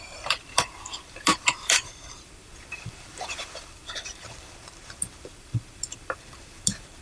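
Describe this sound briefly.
Rapid, irregular small clicks and ticks from the potentiometers on a bass's metal control plate as they are turned back and forth by hand, working contact cleaner into crackly pots.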